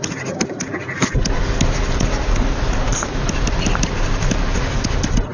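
Stylus writing on a tablet PC screen: a run of light taps and scratches as words are handwritten.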